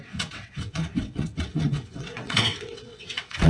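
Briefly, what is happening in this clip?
Pry bar scraping and levering at the broken edges of a hole in a plaster ceiling: irregular small scrapes and knocks, with bits of plaster pattering down.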